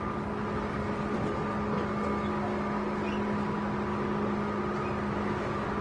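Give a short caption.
Running noise inside a Tobu 10030 series electric train car cruising at speed: a steady rumble of wheels on rail under a constant hum.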